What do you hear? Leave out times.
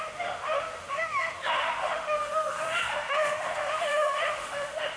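A pack of beagles baying on a rabbit's trail, several hounds' voices overlapping in full cry.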